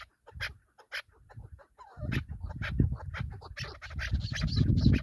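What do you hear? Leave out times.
Chukar partridges calling in a long, rapid series of repeated clucking notes that runs on throughout.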